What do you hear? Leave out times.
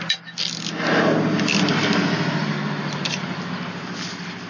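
Scattered small metallic clicks and taps of a hex key turning the bolts on the pier's aluminium feet as they are tightened down.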